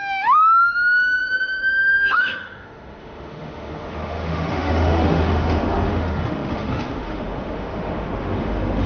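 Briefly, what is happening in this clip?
Siren on a fire service Toyota Hilux rescue pickup wailing down and back up.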